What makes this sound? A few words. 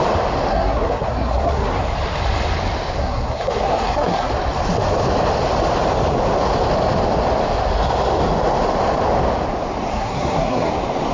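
sea waves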